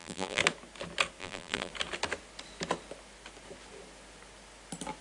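Typing on a computer keyboard: a quick run of keystrokes for about three seconds as a search word is entered, then a couple more clicks about four and a half seconds in.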